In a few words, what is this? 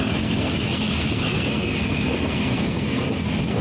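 motorcycle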